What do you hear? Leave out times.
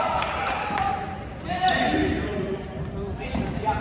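Volleyball rally in a large gym with a hardwood floor: the ball served and struck again and again, sneakers squeaking on the floor, and players' voices calling out.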